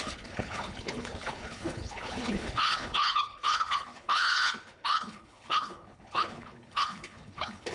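Puppy whining and yelping in a string of short, high-pitched cries, starting about two and a half seconds in and coming roughly one or two a second, over water splashing in a metal basin.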